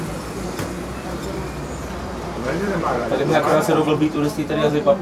Hradištko, Czech Republic - u kukulinka
Střední Čechy, Česko, European Union, 17 May 2013